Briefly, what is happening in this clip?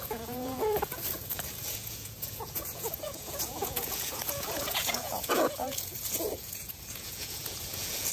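Backyard chickens clucking and calling off and on.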